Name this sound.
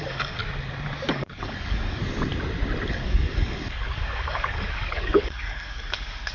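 water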